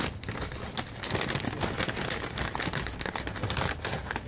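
Crinkling and crackling of a packet of paper die-cut foliage handled in the hands, a dense run of small irregular crackles that stops near the end.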